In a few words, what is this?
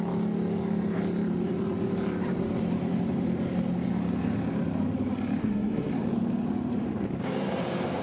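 jet boat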